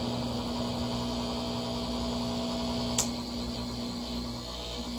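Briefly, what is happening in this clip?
Small window air conditioner running on an inverter, its fan running on high while the compressor tries to start and stalls, giving a steady electrical hum that slowly gets quieter as the inverter's output sags to about 85 volts.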